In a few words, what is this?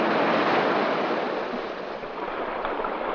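waves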